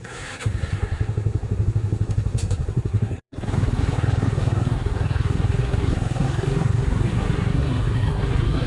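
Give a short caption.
Motorcycle engine running close to the microphone.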